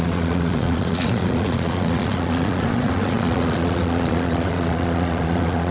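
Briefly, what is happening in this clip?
Steady low motor hum.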